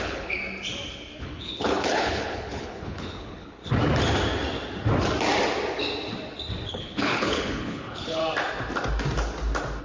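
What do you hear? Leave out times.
A long squash rally: the ball is struck by the rackets and smacks off the walls.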